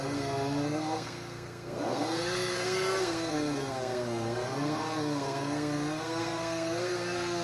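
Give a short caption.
A small engine running steadily at high speed.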